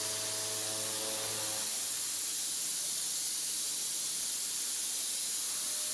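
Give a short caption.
Milling cutter on a PARPAS THS100X machining centre's TMT50 head cutting a pocket in a metal block: a pitched cutting hum whose tones drop in and out as the cutter engages and leaves the metal, over a steady loud hiss.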